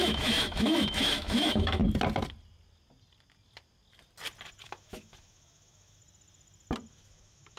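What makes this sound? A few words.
hand saw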